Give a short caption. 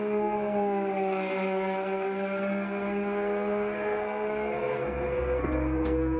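Ferrari 126 C2 Formula One car's turbocharged V6 running on track. The engine note sags slightly in pitch and comes back up.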